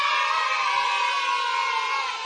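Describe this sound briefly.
Ex-JR 205 series electric commuter trains running over a level crossing: dense wheel and running noise.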